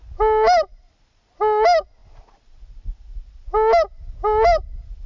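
A hand-blown goose call sounding four short honks, in two pairs, each honk breaking from a low note up to a higher one in the two-note goose style, to call in passing geese.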